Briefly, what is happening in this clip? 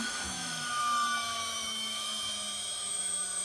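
CNC router spindle whining steadily over a rushing machine noise.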